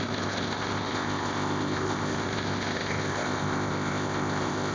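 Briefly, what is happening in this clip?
Portable engine-driven rice thresher running steadily at a constant loud level.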